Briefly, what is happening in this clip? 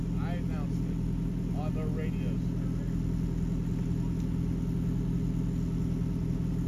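A mini stock race car's engine idling steadily, a low, even hum.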